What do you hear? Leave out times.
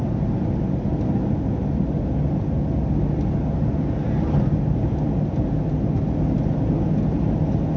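Truck engine running steadily with road noise, heard inside the cab while cruising along the highway. A few brief knocks come through.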